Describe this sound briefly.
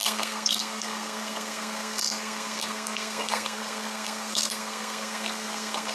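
A metal fork stirring thick cornstarch-and-water oobleck in a glass bowl, giving short, irregular scrapes and clicks against the glass as fresh cornstarch is worked in. A steady low hum runs underneath.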